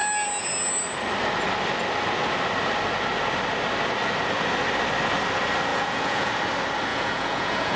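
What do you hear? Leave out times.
Class 060-EA electric locomotive hauling a passenger train: steady noise of the train rolling on the rails.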